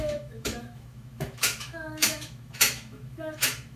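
Irregular sharp clicks and knocks, about eight in four seconds, from buckling straps and handling the padded bath transfer bench.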